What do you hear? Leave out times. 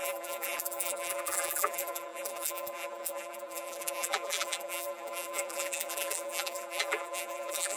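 Sped-up clicks, taps and clatter of a Hi-Point 995TS 9mm carbine's polymer and steel parts being handled and fitted together during reassembly, over a faint steady hum of several tones.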